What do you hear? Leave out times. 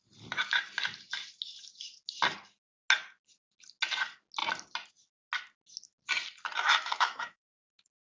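Small wire whisk stirring a thick, creamy dressing in a wooden bowl, scraping against the bowl.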